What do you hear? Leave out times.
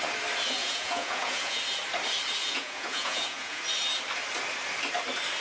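Automatic switch assembly machine running: continuous rapid mechanical clatter and clicking with a steady hiss.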